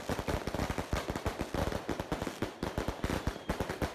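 Fireworks going off in a rapid, unbroken volley of loud sharp bangs, more than ten a second, starting just after the beginning.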